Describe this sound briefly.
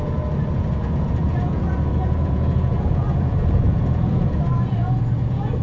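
Onboard recording of a 2009 MAN 18.310 HOCL-NL compressed-natural-gas city bus under way: a steady low engine drone with a faint whine from the driveline and ZF Ecomat automatic gearbox that drifts up and down in pitch.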